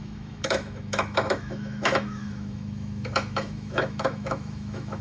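An 11 mm open-end wrench working a hard-to-reach nut inside a C3 Corvette door: about ten light metallic clicks and clinks at irregular intervals as the wrench is fitted and turned a little at a time, over a steady low hum.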